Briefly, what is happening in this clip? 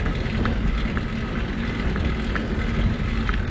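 Wind on the microphone of a moving bicycle, a steady low rumble with road noise underneath.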